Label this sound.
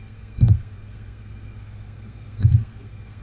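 computer mouse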